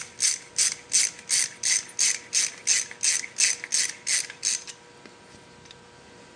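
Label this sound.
ratchet wrench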